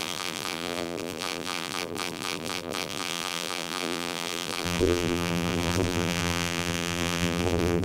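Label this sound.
camera shutter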